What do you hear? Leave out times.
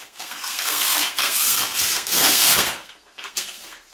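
Paper sewing pattern rustling and crinkling as it is lifted off and handled, in several bursts with a few sharp clicks.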